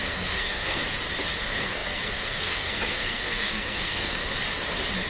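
Sliced onions sautéing in hot coconut oil in a non-stick pan, a steady quiet sizzle as they soften.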